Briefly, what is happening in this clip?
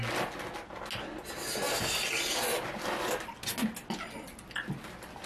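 A man's hissing breaths and mouth noises as he reacts to the burn of an extremely hot chili chip.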